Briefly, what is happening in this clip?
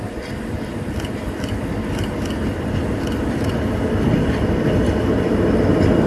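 SM42 diesel-electric shunting locomotive approaching at low speed, its diesel engine running with a low rumble that grows steadily louder as it draws close.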